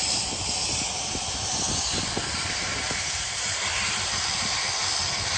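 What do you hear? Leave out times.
General Electric diesel switcher locomotive running at a steady rumble, with a hiss over it.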